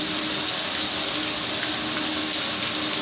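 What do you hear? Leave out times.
Garden hose spray nozzle spraying a steady jet of water onto the metal lid and control panel of a gas grill, with water splashing and running off.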